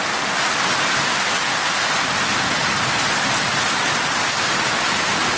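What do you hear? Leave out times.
Heavy tropical rain falling steadily in a loud, even hiss, with low rolls of thunder rumbling underneath.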